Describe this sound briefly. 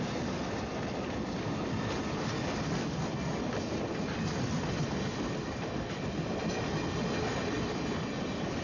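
Passenger train passing close by a grade crossing.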